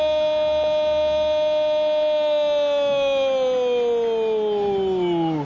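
A Brazilian football narrator's drawn-out goal call, 'Goool!', held as one unbroken shouted note for about six seconds. It stays level at first, then sinks steadily in pitch over the last few seconds and cuts off at the end.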